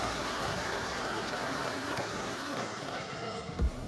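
Large audience applauding steadily after a line in a speech. A single low thump near the end.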